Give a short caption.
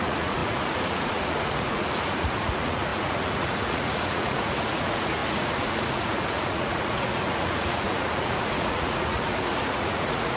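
River rapids rushing: fast water running over rock in a steady, unbroken wash of noise.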